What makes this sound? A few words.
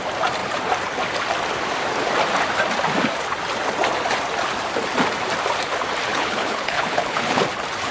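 water lapping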